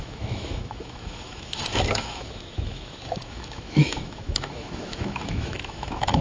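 Spinning rod and reel being handled and cast: scattered light clicks and knocks, with a sharper knock shortly after the cast about three and a half seconds in, over a low rumble.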